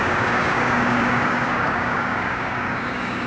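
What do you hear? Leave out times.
Steady ambient background noise.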